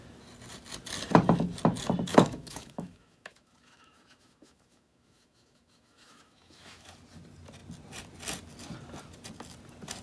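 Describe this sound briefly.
Wood chisel pushed by hand, paring and scraping old wood out of a chair frame rail in irregular strokes.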